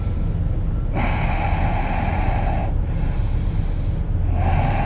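A person breathing slowly and audibly through the nose, as in yoga breathing: two long breaths of about two seconds each, the second starting about four and a half seconds in. A steady low hum sits under them.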